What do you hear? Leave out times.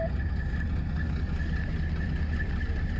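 A fishing boat's engine running steadily at low revs, a constant deep hum with a thin, steady high-pitched whine above it.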